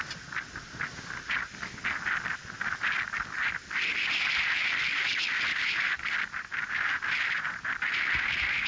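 Sea water rushing and hissing along the hull of a sailing yacht under way in choppy water. It grows louder and steadier about three and a half seconds in, with a few low wind buffets on the microphone near the end.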